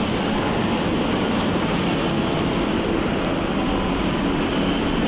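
KDK three-blade ceiling fans running at speed: a steady rushing noise of moving air.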